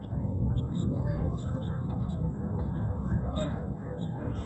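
Baby budgerigar chicks peeping: many short, high-pitched squeaks, several a second, overlapping from more than one chick, over a steady low background hum.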